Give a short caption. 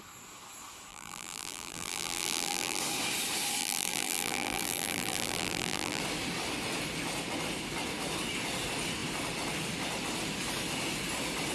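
Goods train of loaded covered wagons passing close by.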